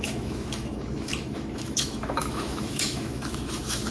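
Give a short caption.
Chopsticks clicking and scraping against a ceramic bowl as food is picked up, with scattered sharp clicks and some chewing, over a steady low hum.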